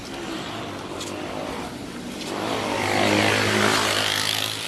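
Road traffic with a motor vehicle engine passing close by, growing louder about three seconds in and then fading away. The traffic is loud.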